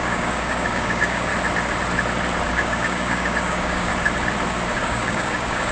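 A steady low hum with a faint hiss above it.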